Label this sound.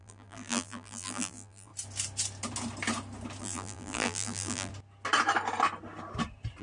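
water tap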